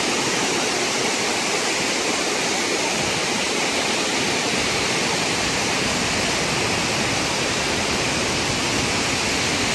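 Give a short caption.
A waterfall in flash flood: muddy storm runoff pouring over a cliff and rushing down a rocky canyon channel in a steady, unbroken rush of water.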